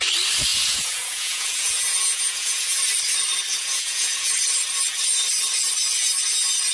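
Parkside PWS 125 E4 angle grinder with a grinding disc, grinding steel to bevel a V joint for welding. The grinding starts abruptly just after the start and runs on steadily, with a high whine over the rasp.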